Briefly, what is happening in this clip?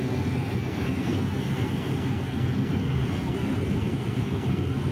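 Loud, steady drone of an aircraft in flight, heard from on board.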